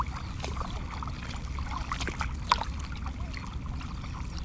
LAiguillon-sur-Mer, France - The sea
Recording of the sea at the end of the Pointe d'Arçay, a sandy jetty.
24 May, 08:30